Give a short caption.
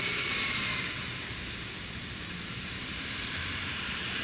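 Street traffic going by.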